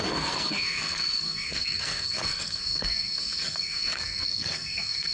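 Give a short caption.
A steady, high-pitched drone of night insects.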